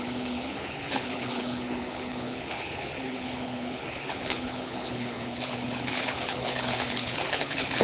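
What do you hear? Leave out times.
Shark upright vacuum cleaner running on carpet.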